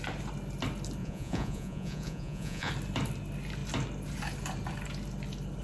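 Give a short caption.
A hand squishing and stirring a wet oats-and-semolina batter with chopped vegetables in a glass bowl.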